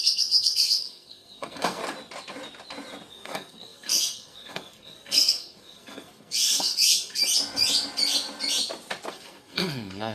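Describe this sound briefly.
Canon MP198 inkjet printer running a nozzle check print: a quiet steady motor hum.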